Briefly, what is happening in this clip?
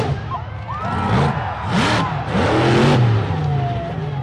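Mega truck on tractor tyres revving hard in repeated surges, its engine pitch climbing and falling as it throws dirt on the course.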